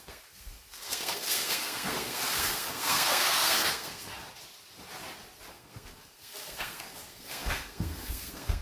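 A vinyl-covered hut mattress is being handled and stood on end against a wooden wall: a long rustling scrape of the vinyl, loudest two and a half to three and a half seconds in. Near the end come heavy footsteps thumping on the plywood bunk platform.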